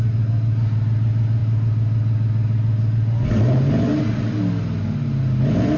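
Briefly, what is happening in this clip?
2008 Ford F-150's 5.4-litre Triton V8 breathing through a single-in, dual-out Flowmaster FX muffler and side-exit tailpipes, heard at the tailpipe tip. It idles steadily.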